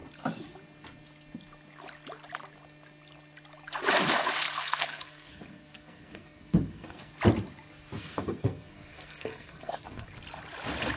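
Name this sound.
fish splash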